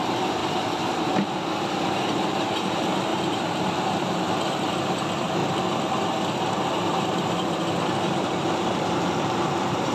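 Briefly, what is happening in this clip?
Belt-driven rice mill, powered by an electric motor, running steadily as it hulls and cleans rice, separating the chaff from the grain.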